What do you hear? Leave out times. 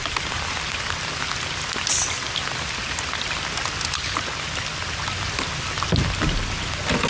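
Steady rain falling, with scattered sharp clicks and a few louder knocks.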